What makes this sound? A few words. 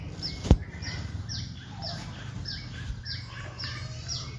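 bird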